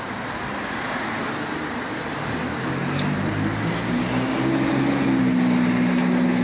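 A vehicle engine humming steadily, fading in and growing louder over the last few seconds, over outdoor background noise.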